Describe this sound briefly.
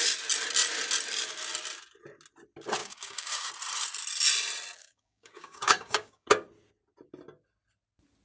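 Small beads rattling out of a tin box in two long pours.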